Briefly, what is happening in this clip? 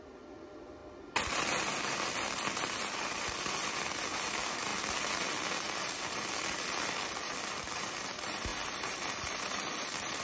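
Gasless flux-cored wire welding arc from a Weldinger MEW 180 miniSYN inverter welder, crackling steadily as a bead is run along steel plate.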